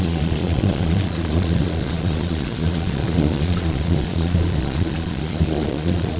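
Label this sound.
thunder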